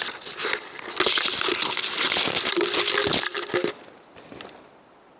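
A camera tumbling down through ferns and undergrowth after coming loose: a dense run of crackling knocks, scrapes and rustles on its own microphone for about four seconds. It then comes to rest on the ground and only a faint hiss remains.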